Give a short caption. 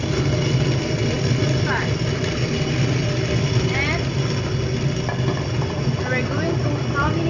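Tabletop stone wet grinder running steadily, its stone rollers turning in a stainless-steel drum as roasted coffee beans are poured in and crushed.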